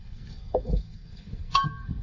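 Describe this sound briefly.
Kitchen knife chopping capers and gherkins on a wooden chopping board.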